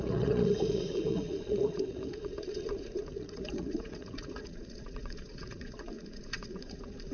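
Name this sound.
scuba bubbles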